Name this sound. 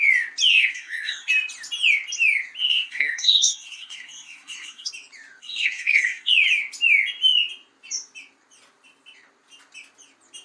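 songbird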